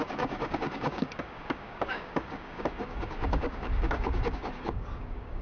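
Wood being worked by hand: a rapid, irregular run of small cracks, clicks and knocks of stick against wood, over a low wind rumble.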